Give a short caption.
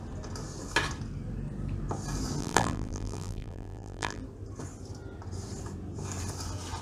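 Hands rubbing and crumbling a dry, crumbly mawa-and-sugar stuffing in a stainless steel bowl.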